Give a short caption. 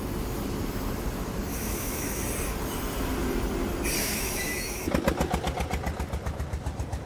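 Red passenger train rumbling into a station.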